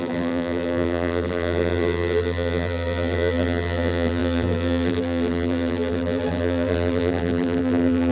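Small home-built tractor's engine running hard at high, fairly steady revs as it drives. Its pitch shifts down just before the end.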